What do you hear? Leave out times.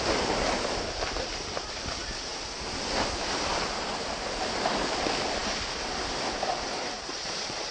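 Wind buffeting a GoPro's microphone while riding down a ski slope, with the steady hiss and scrape of snow under the rider, rising and falling in gusty rumbles.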